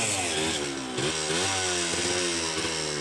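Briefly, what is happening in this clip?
Yamaha two-stroke dirt bike engine revved in repeated surges.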